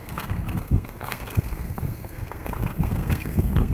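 Wind buffeting the phone's microphone while cycling in the rain, a heavy low rumble, with many irregular sharp ticks and taps over it.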